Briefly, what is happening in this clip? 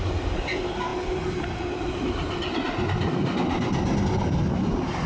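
Diesel-hauled container freight train passing close by.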